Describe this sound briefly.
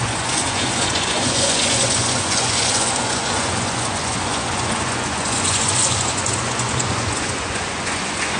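Electric pallet truck running under a steady noisy hiss, with a low hum that rises and falls.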